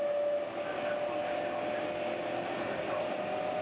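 Keihan 9000-series electric train running, heard from on board: a continuous rumble of the car and wheels with a steady whine.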